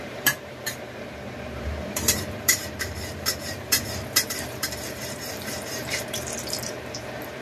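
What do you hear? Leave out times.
Small paneer balls shallow-frying in a little oil in an iron kadhai.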